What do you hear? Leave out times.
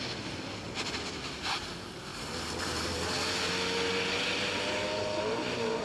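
Fiat Seicento rally car driven hard past at close range, its small engine revving, with tyres hissing through water on the wet track.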